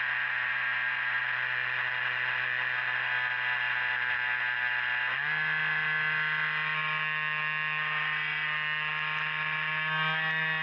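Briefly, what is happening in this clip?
Electric RC airplane motor and propeller running at speed, heard from close behind the propeller, with a steady whine.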